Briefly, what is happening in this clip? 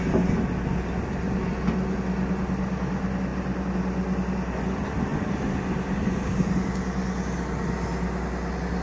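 Hyundai 210 crawler excavator's diesel engine running steadily with a constant hum while the machine works its boom and bucket. Scattered short knocks come through over it.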